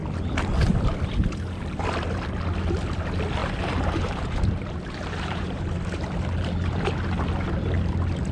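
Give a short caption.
Seaside ambience.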